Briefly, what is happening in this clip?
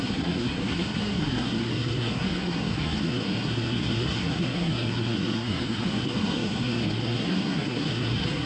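A steady low mechanical drone with a hissy upper layer, unchanging throughout.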